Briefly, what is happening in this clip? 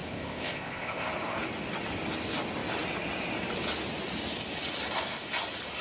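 High-pressure hose jet hissing steadily as it blasts cargo residue off the deck around a tank manhole cover.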